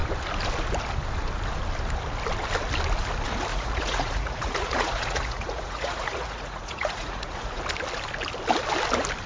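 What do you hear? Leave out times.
Water splashing and lapping irregularly.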